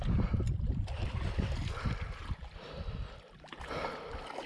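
Wind buffeting the microphone over water splashing against a rocky shore, with heavy breathing through a blocked nose. The low rumble eases about three seconds in.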